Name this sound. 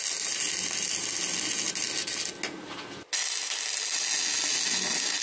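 chop saw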